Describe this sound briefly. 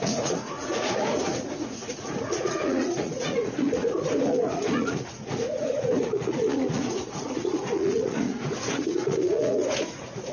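Domestic pigeon cooing over and over in low, rising-and-falling coos: a nesting hen calling to her young squabs.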